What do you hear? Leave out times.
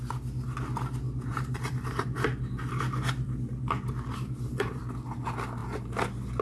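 A small cardboard Matchbox 75 Superfast toy box is handled as a die-cast model tank is slid into it and the box is closed: the card scrapes and rustles, with a scatter of sharp clicks and taps.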